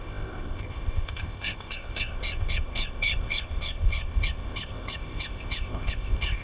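Southern lapwing (tero) calling: a fast run of repeated, sharp, arched notes, about four to five a second, starting about a second in and carrying on to the end.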